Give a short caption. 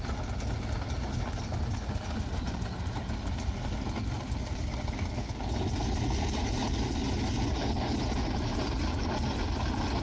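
Diesel engine of a rail-mounted ballast sweeping machine running steadily as its rotating broom sweeps ballast stones off the sleepers, with a gritty hissing rush over the engine.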